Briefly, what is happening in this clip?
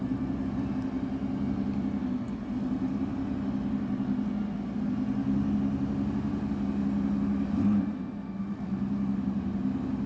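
Aston Martin Rapide's V12 engine running as the car rolls slowly past.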